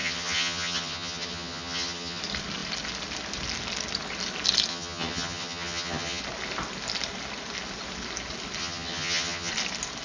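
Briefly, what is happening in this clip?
Homemade fried pies cooking in hot grease.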